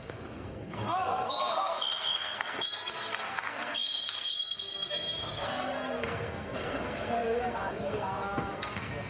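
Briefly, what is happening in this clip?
A basketball bouncing on a hardwood gym floor with players' voices and calls in an echoing sports hall. A few short, high squeaks come through here and there.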